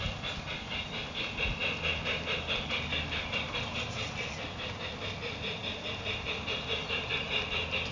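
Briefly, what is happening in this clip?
LGB G-scale model steam locomotives' sound units chuffing.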